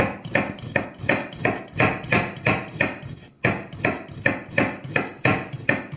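Chef's knife slicing a raw zucchini into thin rounds on a wooden cutting board: steady knocks of the blade against the board, about three a second, with a brief pause about halfway through.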